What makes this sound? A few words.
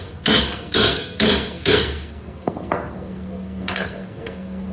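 hammer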